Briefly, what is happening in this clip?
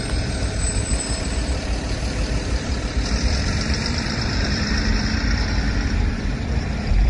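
Road traffic: a steady low rumble of vehicle engines and tyres.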